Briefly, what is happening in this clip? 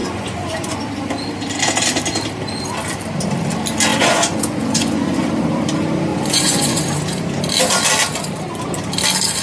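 Steel lifting chains clinking and rattling as they are handled, wrapped and hooked around a truck's rear-axle housing, in irregular clusters of sharp clinks.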